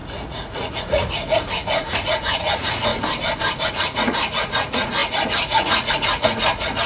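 Hand hacksaw sawing through the metal of a faulty air conditioner fan motor, cutting it away from a seized propeller. Fast, even back-and-forth scraping strokes, several a second, stopping just before the end.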